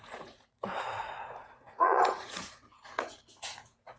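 A dog barking, one loud bark about two seconds in, over the crinkling and scraping of a thin plastic nursery pot being worked out of a ceramic pot, with a few light knocks near the end.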